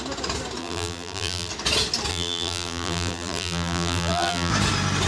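Tractor diesel engine running, swelling to a steady louder hum about two-thirds of the way through, with voices and a few sharp clicks before it.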